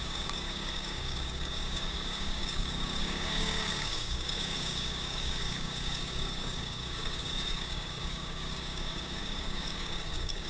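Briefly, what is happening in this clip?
Engine of a two-wheel-drive off-road motorcycle running while riding.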